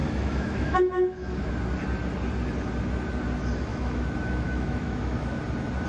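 ScotRail Class 158 diesel multiple unit's engines rumbling steadily, with one short toot of its horn about half a second in.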